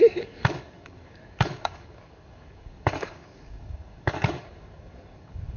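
Paintball markers firing single shots: about seven sharp pops at irregular intervals, two of them close together near the start and near the middle.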